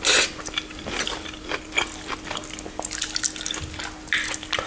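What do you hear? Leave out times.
Close-miked chewing of food eaten by hand, with scattered crisp crunches and wet mouth sounds as raw cabbage leaf is bitten and chewed along with pork and potato.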